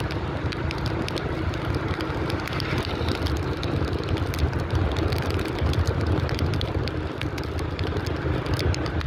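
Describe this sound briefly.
Motorbike engine running while riding, under a steady rumble of wind on the microphone, with scattered light crackles throughout.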